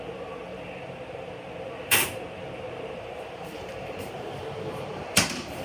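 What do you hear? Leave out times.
Steady rumble and hum of an M8 railcar under way, heard inside its restroom.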